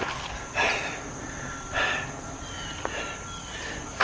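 A few soft puffs of breath close to the microphone, about a second apart, over faint outdoor quiet, with a single click about three seconds in.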